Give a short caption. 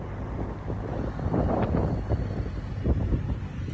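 Wind buffeting the microphone over the low rumble of a moving car's road and engine noise, with irregular gusts.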